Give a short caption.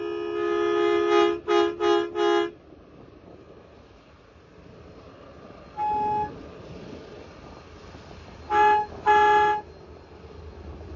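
Union Pacific diesel locomotive's multi-note air horn sounding a chord in a string of short toots and long blasts: three quick toots early, a few short ones.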